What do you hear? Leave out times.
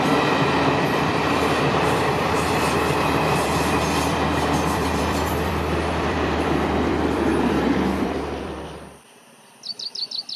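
A diesel train running past loud and close, with a steady low engine hum under the wheel and body noise.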